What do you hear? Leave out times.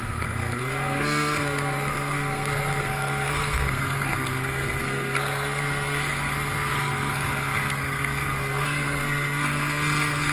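Snowmobile engine running at a steady cruising speed.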